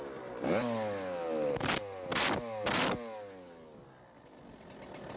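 Dirt bike engine being blipped: the revs rise sharply and fall away a few times, with three loud short bursts of revving in the middle, then it drops back and settles into a steady idle near the end.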